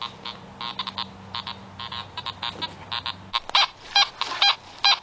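Fisher F19 metal detector beeping as its coil sweeps over a buried target. The short, pitched beeps are irregular at first, then louder and regular at about two a second for the last couple of seconds.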